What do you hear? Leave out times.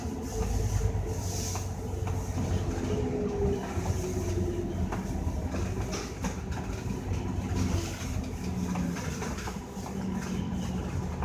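Scania K310UD double-decker bus running on the road, heard from inside the cabin: a steady low drone from its five-cylinder diesel and drivetrain.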